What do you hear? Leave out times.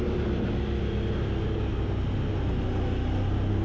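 Honda Talon X side-by-side's parallel-twin engine running at low, varying speed while the machine crawls along a rough dirt trail, its note rising and falling gently.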